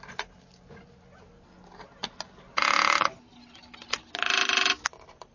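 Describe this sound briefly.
Small hammer striking a steel sleeve into a cylindrical door-lock knob housing.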